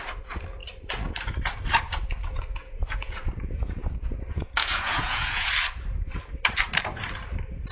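Typar polypropylene house wrap crackling and rustling as it is handled and sliced with a utility knife around a doorway opening: a quick run of sharp crinkles, with a continuous hiss of about a second about four and a half seconds in. A steady low rumble runs underneath.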